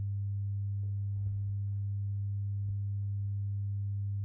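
Steady low electrical mains hum with a buzzy stack of overtones, unchanging throughout. Two faint soft thumps come about a second and a half and about three seconds in.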